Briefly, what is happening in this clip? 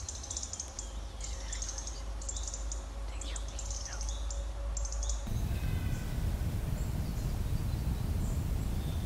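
Woodland birds singing, many short high chirps repeating over a faint low rumble.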